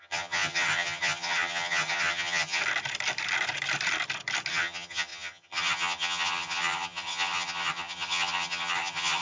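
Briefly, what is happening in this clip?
Fast plastic clicking and clatter of a hand-cranked LEGO sewing machine model's Technic gears and linkages driving the needle up and down, broken by a few short pauses.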